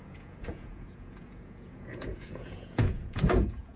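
An interior door with a brass knob being unlatched and pulled open: two loud rattling knocks about half a second apart near the end, after a few light handling clicks.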